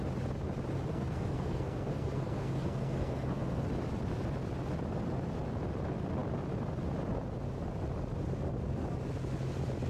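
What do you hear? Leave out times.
Tow boat's engine running steadily under way with a constant low drone, mixed with wind buffeting the microphone and the rush of the wake.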